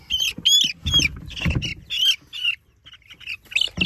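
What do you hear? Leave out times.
Young chicks peeping rapidly in short, high chirps while one is picked up and carried.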